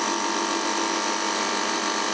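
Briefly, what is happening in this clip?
Condenser fan on a refrigeration condensing unit running steadily, a mechanical hum with several steady tones, its speed governed by a fan speed controller.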